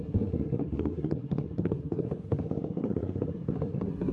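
Suzuki GSX-R150's single-cylinder engine idling steadily through a WRX GP5 full-system aftermarket exhaust, loud, with a fierce, popping exhaust note.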